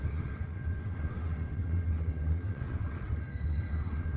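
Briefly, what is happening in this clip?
Double-stack intermodal freight train's well cars rolling slowly past, a steady low rumble of wheels on rail with clicks over the joints and crossing trackwork. Two steady high ringing tones run on above it, typical of the level-crossing bell ringing while the train occupies the crossing.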